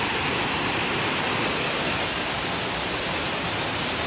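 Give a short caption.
Waterfall and stream water rushing over rocks.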